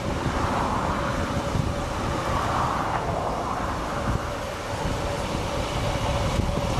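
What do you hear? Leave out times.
A train running on rails: a steady rumble with a constant whine, and a few sharp clicks.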